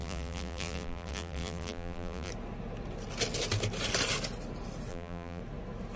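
Honeycomb kraft-paper packing rustling and crinkling as a hand pulls it out of a shipping box, in scattered short bursts that are loudest about three to four seconds in.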